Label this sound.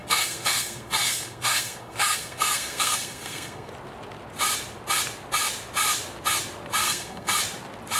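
air pump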